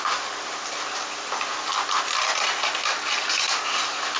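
Objects being handled by hand: irregular light clicks, taps and short rustles, busiest in the middle, over a faint steady room hum.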